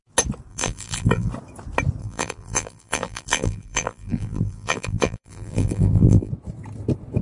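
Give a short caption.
Stones being handled and set in place by hand: irregular sharp clicks and clinks of stone knocking against stone, with a few duller thuds.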